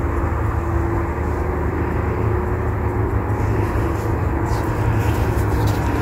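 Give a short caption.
Distant highway traffic heard through an open window.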